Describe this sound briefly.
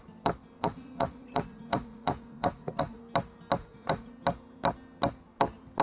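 Nail being driven into a wooden pole beam with the back of a hatchet: a single light tap.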